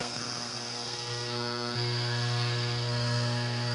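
Ultrasonic parts cleaner running, heard as a steady, nasty buzzing hum with many evenly spaced overtones as its ultrasonic vibration distorts the audio. It steps up slightly in loudness about two seconds in.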